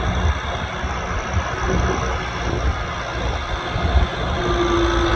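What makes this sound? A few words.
tractor engine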